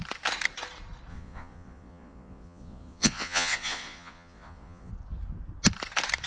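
Small-bore .22 biathlon rifle shots on a range: sharp cracks in three clusters about three seconds apart, each a loud crack followed by several fainter ones.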